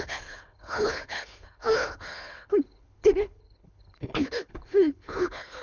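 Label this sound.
breathing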